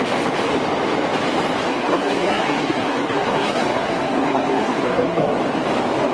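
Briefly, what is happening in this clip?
A long rake of freight tank wagons rolling across a steel-girder rail bridge close overhead: a steady rumble with repeated wheel clicks over the rail joints.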